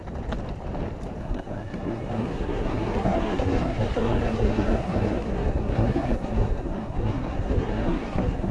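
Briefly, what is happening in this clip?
Wind buffeting a helmet-mounted camera microphone, with the rumble and rattle of a mountain bike rolling fast down a rough dirt trail over leaves and stones. The noise swells and eases several times.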